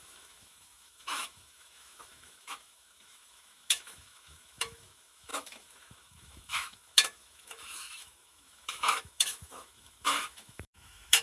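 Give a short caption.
A metal spoon stirring and scraping in a steel kadhai of cooking noodles, with irregular clinks and scrapes against the pan over a faint steady hiss from the pan.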